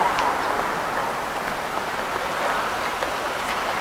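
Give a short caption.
Outdoor street ambience: a steady murmur of distant voices and passing traffic.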